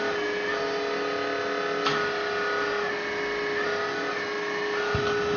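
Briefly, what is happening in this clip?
Hydraulic pump of a 1/14 LESU ET26L RC excavator running with a steady hum while the arm and bucket are worked, its sound shifting as the valves open and close under load.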